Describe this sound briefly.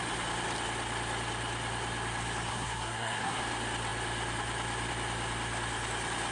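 Class 222 Meridian diesel multiple unit's underfloor diesel engines running steadily at the platform.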